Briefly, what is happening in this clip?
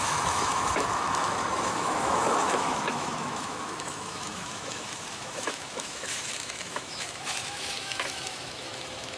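Food sizzling and frying in a pan, with occasional light clicks and knocks.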